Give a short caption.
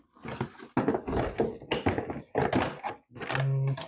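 Hard plastic battery tray being knocked and worked into place in a car's engine bay: a run of irregular knocks, clunks and scrapes.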